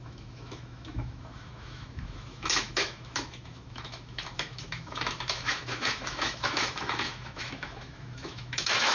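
Dry saltine crackers crunching as they are handled and chewed: sharp clicks, then scattered crackle, ending in a loud, dense second-long burst of crunching as a cracker is bitten into.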